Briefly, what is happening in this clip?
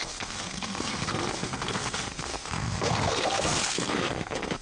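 Hand-cranked ice auger boring through river ice.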